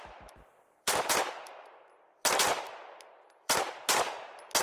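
Two pistols firing, about eight shots in five seconds, several of them in quick pairs where the two shooters' shots overlap. Each shot is a sharp crack that trails off in echo.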